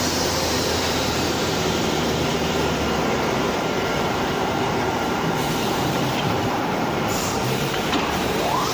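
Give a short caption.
Plywood edge trimming saw running with a steady, loud mechanical noise from its saw motors and feed conveyor as a sheet is fed through.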